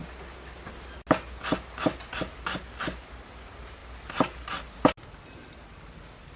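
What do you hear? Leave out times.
Steel cleaver chopping through lemongrass stalks onto a thick round wooden chopping board.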